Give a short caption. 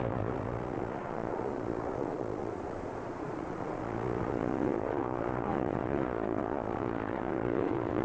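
British Aerospace EAP's twin Rolls-Royce RB199 turbofan engines making steady, loud jet noise as the fighter flies past.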